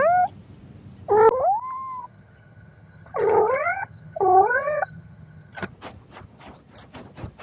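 A cat meowing four times, each meow dipping and then rising in pitch, the last two close together. About five and a half seconds in, quick rhythmic scratching begins, about four strokes a second, from a cat's paw scratching at sand.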